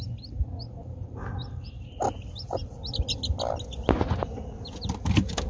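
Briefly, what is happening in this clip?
Chicks a few days old peeping constantly, with broody hens clucking among them.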